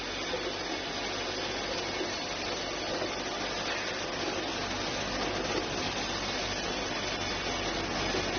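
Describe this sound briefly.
Popcorn bottle packaging machine running: a steady, dense mechanical noise with a low hum beneath it, from the motors and conveyors of the bottle-feeding turntable and filling line.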